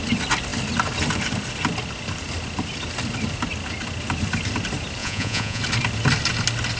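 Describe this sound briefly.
Day-old quail chicks moving and pecking about, a faint patter of many small light clicks.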